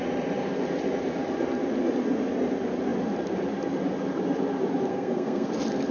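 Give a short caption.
G-scale model freight cars rolling past on garden railway track: a steady rolling noise of metal wheels on the rails.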